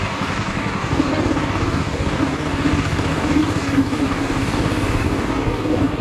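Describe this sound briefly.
Go-kart engine running under throttle, heard from the driver's seat.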